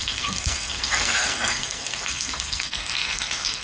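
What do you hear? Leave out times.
Lamb and lamb-fat tikka skewers sizzling on a hot flat pan, a steady frying hiss.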